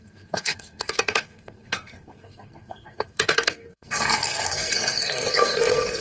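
A steel spoon knocks against a glass bowl of thick curd in two quick clusters of sharp clicks. About three and a half seconds in comes a steady pouring sound: raw-mango liquid being poured in a stream into a clay pot, stopping shortly before the end.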